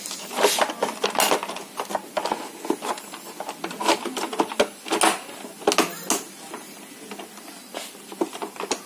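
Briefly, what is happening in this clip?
Sharp plastic clicks and snaps as the top cover of a Dibea D900 robot vacuum is pressed down and clipped onto its body, coming at irregular intervals with light handling rustle between them.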